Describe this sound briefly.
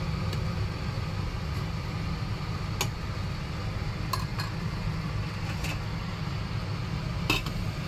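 A steady low rumbling hum, with a few light clinks of a metal ladle against the steel cooking pot as the greens are stirred.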